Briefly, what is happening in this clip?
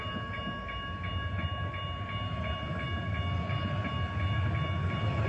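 Railway crossing bells ringing in fast, even strokes as a C-Train light-rail train arrives.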